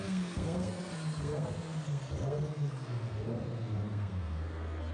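Mazda RX-7 FD's twin-rotor rotary engine on a dyno, its revs falling away after a high-rpm pull with an uneven, stuttering note. It settles into a steady idle about four seconds in.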